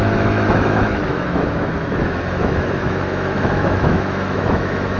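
Vehicle engine running at a steady pace while driving, with road and wind noise.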